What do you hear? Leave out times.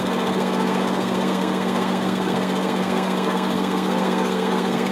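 Old 8 mm film projector running: a steady hum of its motor and cooling fan with the whir of the film mechanism.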